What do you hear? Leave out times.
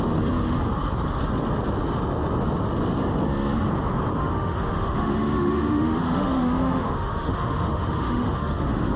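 KTM EXC 300 two-stroke dirt bike's single-cylinder engine being ridden hard, its pitch climbing and dropping again and again as the throttle is worked, over a steady rush of noise.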